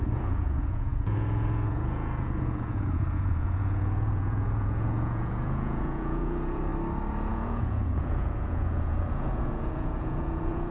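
BMW F 850 GS parallel-twin engine running while the motorcycle is ridden on the road. The engine note climbs in pitch a few times as the bike speeds up.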